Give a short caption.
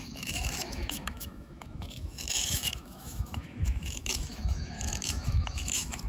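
A knife blade scraping and shaving a dry, crumbly bar in a run of short, rough strokes, with a few sharper clicks.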